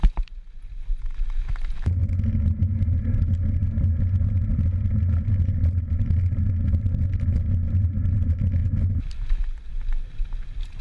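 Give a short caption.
Mountain bike riding fast down a dirt singletrack, with the rush and buffeting of wind on the camera's microphone and frequent rattling knocks from the bike over bumps.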